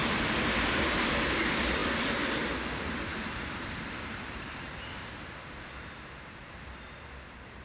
ratingen, zum blauen see, bahngleis, kalkbahn
durchfahrt der kalkbahn an einem geschlossenen bahndurchgang, nachmittags
- soundmap nrw
project: social ambiences/ listen to the people - in & outdoor nearfield recordings